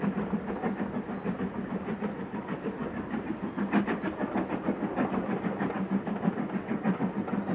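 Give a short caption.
Distant steam locomotive, Midland 4F 0-6-0 No. 43924, working a train, its exhaust beats coming in a steady run and growing louder as it approaches.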